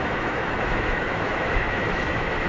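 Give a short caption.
Keio 7000 series field-chopper electric train heard from inside the car while running: steady wheel-on-rail rumble with a few rail-joint clicks at uneven intervals.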